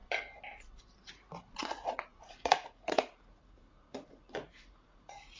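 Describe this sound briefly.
Wooden spoon knocking and scraping against the inside of a pot as fat is stirred in it. The knocks come irregularly, a dozen or more, and the strongest ones make the pot ring briefly.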